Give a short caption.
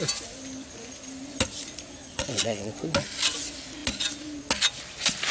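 A hand digging tool striking and scraping into hard, dry soil.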